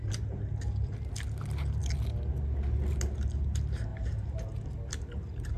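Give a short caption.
Crackling and crisp clicks of whole grilled fish being pulled apart by hand, its charred skin and flaky flesh breaking off the bones.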